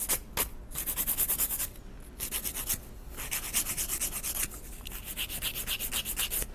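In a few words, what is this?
nail file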